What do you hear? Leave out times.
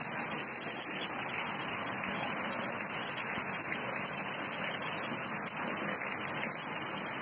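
Heavy rain pouring down steadily: a loud, even hiss of rainfall.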